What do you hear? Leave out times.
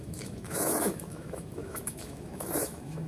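A person slurping instant noodles off a fork.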